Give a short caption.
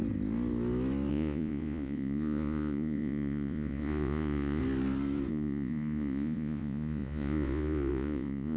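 Honda CRF250R dirt bike's single-cylinder four-stroke engine running under riding load.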